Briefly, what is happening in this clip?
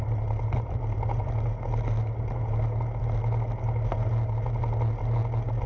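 Bicycle tyres rolling over the planks of a wooden boardwalk: a steady low rumble.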